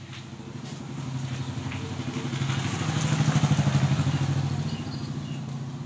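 A small engine running at a steady pitch, growing louder to a peak about halfway through and then fading somewhat.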